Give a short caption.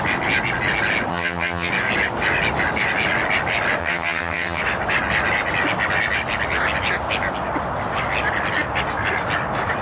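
A flock of mallard-type ducks quacking continuously in a dense, overlapping chatter as they crowd in to be fed.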